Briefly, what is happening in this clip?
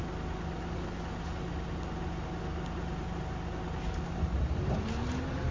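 Scania K280UB Citywide LE bus's diesel engine heard from inside the cabin, running with a steady low hum.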